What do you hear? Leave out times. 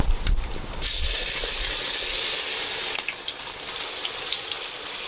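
Knocks and clatter of steel bowls being handled.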